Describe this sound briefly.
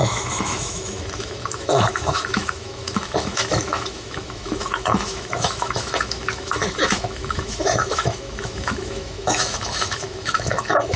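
Pug licking and smacking at a gloved hand: a string of short, irregular wet mouth clicks and smacks.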